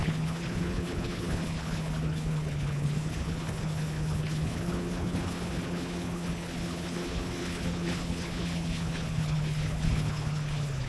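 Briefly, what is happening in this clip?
Outboard motor of a river longboat running steadily under way.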